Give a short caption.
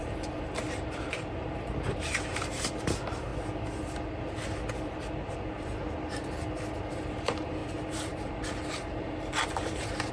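Patterned scrapbook paper rustling and crinkling as it is handled and folded by hand, with a few sharp crackles. A faint steady hum runs underneath.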